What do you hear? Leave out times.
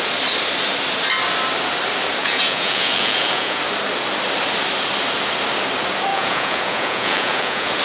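Steady loud rushing din of foundry molding-line machinery.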